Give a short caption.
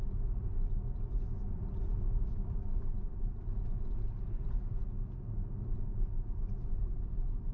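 Steady low rumble of road and tyre noise heard inside the cabin of a Tesla electric car cruising at low city speed, with no engine sound.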